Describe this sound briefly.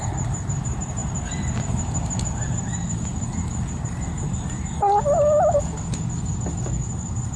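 Domestic hens clucking now and then while they peck at grain on a compost pile.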